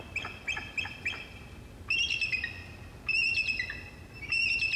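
Bald eagle calling: a run of short, high, falling chirps at about three a second, then three longer, high chittering calls about a second apart.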